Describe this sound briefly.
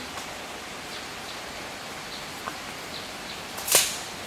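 Dry leaves and undergrowth rustling and crackling as a person moves through brush.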